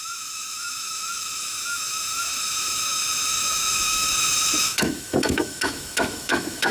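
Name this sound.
bamboo chopping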